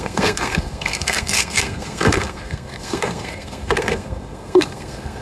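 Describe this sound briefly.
Scattered light clicks, knocks and scrapes of tools and parts being handled.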